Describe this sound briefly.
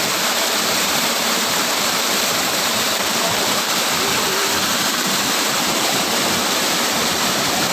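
Steady rush of water pouring from a pond's outflow into a small pool below, an even splashing noise with no change throughout.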